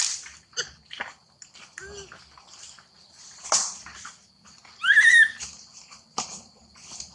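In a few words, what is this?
baby monkey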